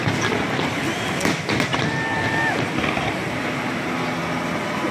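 Aerial fireworks bursting: a quick run of sharp bangs and crackles in the first two seconds over a steady noisy background. About two seconds in, a short steady whistle lasts under a second.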